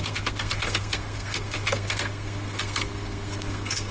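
Ratchet of a Webster mainspring winder clicking as a clock mainspring is let down by its crank: a quick run of sharp clicks that thins out after about a second and a half to a few scattered clicks, over a steady low hum.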